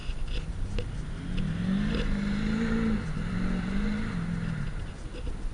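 Pickup truck engine revving: the engine note climbs about one and a half seconds in, holds and wavers for a few seconds, then drops away near the end, over a steady low rumble.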